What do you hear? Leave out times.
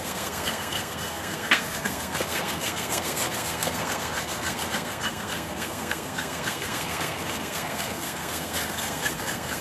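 Stiff bristle brush scrubbed steadily back and forth over the surface of a cast concrete sculpture, polishing its finish.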